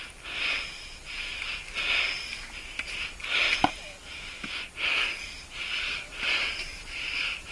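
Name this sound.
breathing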